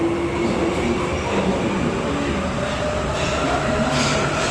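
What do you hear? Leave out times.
Budapest M3 metro train running, heard from inside the passenger car: a steady loud rumble with a motor whine that slowly rises in pitch as it picks up speed.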